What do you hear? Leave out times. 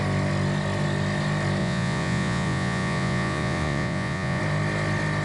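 Kawasaki HD-III's two-stroke single-cylinder engine pulling a motorcycle sidecar tricycle on the move.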